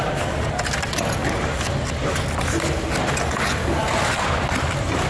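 Cardboard display-tray blanks being folded and pressed by hand: scattered short taps, scrapes and knocks of cardboard over a steady low hum, with faint voices in the background.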